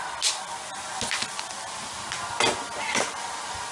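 A handful of short, sharp clicks and taps, about five in all, the loudest about two and a half seconds in, over a faint steady background hum.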